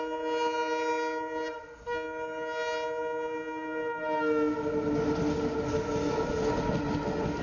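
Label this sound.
train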